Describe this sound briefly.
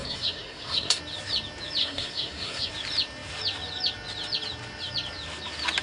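Birds chirping continuously in quick, high, falling peeps.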